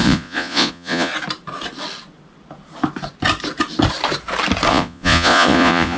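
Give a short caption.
A box being handled and opened by hand: irregular scraping, rubbing and knocking of the packaging.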